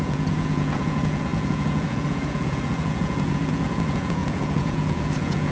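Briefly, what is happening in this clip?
Wood-Mizer LX55 portable band sawmill running, its small engine driving the band blade as it saws a pine log.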